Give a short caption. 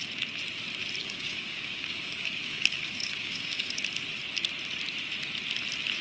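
Freezing rain falling steadily, a constant hiss with many small ticks of ice striking.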